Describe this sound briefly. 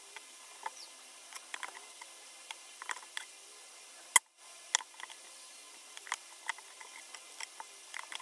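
Kitchen knife slicing a block of tikoy (sticky rice cake) on a cutting board: scattered small clicks and taps of the blade meeting the board and the sticky cake.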